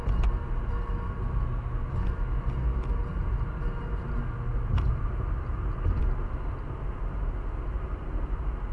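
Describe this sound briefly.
Steady low road and engine rumble of a car cruising on a highway, heard from inside the cabin, with a few faint clicks.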